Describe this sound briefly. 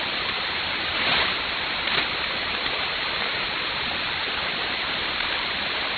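Shortwave band noise from a Perseus SDR tuned to 6305 kHz in synchronous AM: a steady hiss with no programme audio, the pirate station having closed down. A few short static crackles come through.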